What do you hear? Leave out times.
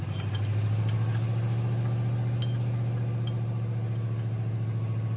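Rotrex-supercharged 5.3L LS V8 in a Tahoe running steadily at low revs.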